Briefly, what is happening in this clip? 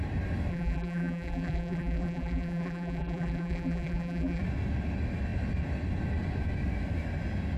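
A train of empty coal hoppers rolling past at a steady speed: a continuous low rumble of steel wheels on rail, with a faint high ringing over it.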